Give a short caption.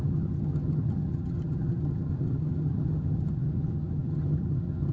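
Cabin noise inside a Boeing 777-200 climbing after takeoff: the jet engines and rushing air make a steady, low-pitched noise with no change in loudness.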